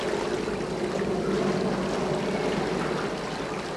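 Steady waterside ambience: small waves lapping, with an even hiss and scattered soft ticks and splashes.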